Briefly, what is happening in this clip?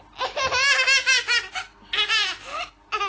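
High-pitched laughter in repeated short bursts.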